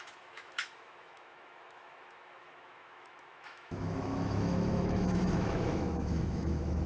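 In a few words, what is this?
equipment handling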